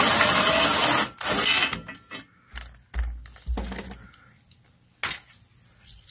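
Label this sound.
power tool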